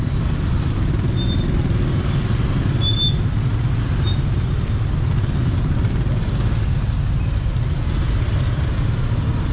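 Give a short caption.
Steady low rumble of city road traffic, with a few faint, short, high chirps scattered through it.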